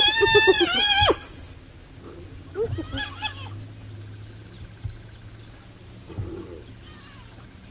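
Spotted hyenas calling during a squabble over food: a quick run of short giggling notes, then a high, wavering cry about a second long that cuts off sharply. A shorter cry follows about two and a half seconds in, and a faint one near the end.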